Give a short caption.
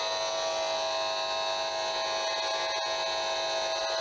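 Audio signal from a handheld Esmog Spion electric-field meter: a steady electric drone of several tones held together, its speaker voicing the electric field the meter picks up from the computer side panels.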